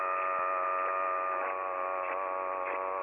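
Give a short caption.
A man's voice holding one long steady vowel over single-sideband ham radio, used as a human test tone while setting an Icom IC-718's mic gain for two-thirds on the ALC meter.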